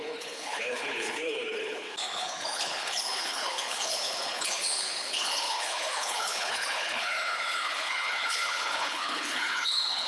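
A basketball bouncing on a hardwood gym floor and sneakers squeaking during live play, under indistinct crowd voices, with the echo of a large gym.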